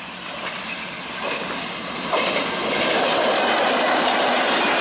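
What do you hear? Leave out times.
Trenes Argentinos diesel-hauled passenger train.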